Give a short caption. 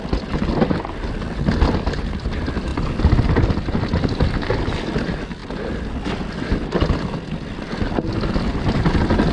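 Mountain bike riding down a dirt forest trail: a continuous rush of tyre and riding noise with a low rumble, broken by many short knocks and rattles from the bike going over rough ground.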